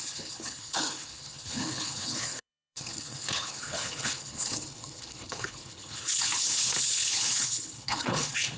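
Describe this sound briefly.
Metal spatula stirring and scraping through sambal frying in a wok, with repeated sharp clicks of the spatula against the pan over a steady sizzle.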